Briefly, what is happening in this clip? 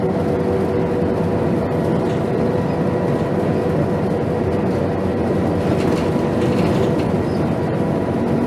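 A 2010 Scania K280 city bus running along the road, heard from inside the passenger saloon.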